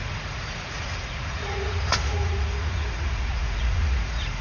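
A single sharp snap about two seconds in, a parsley stem breaking as a fresh bunch is cleaned by hand, over a low steady rumble. A faint steady tone lasts about a second and a half around the snap.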